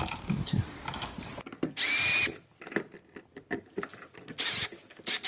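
Milwaukee cordless drill/driver running in two short bursts as it drives a dimmer switch's mounting screws into the wall box: a brief whine that spins up about one and a half seconds in, and another starting near the end. Faint clicks of handling in between.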